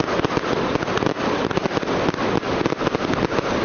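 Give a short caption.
Three Röder "Gold Monster" firework batteries fired at once.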